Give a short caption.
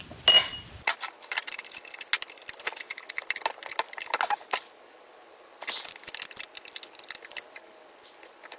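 Wrench and metal parts clinking and rattling as the mill's table-feed motor is bolted down onto its housing.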